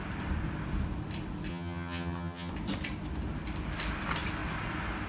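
A low steady hum with scattered faint ticks and clicks.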